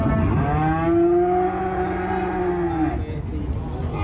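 A young calf mooing: one long call of about three seconds that rises at the start, holds steady and falls away at the end.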